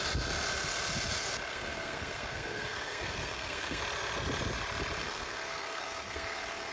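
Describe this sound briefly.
Audi 1.8 TFSI turbocharged four-cylinder direct-injection engine idling with the bonnet open, with a loud clicking from the fuel injectors and high-pressure pump that is normal for direct injection.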